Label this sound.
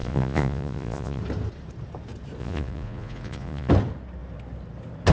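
car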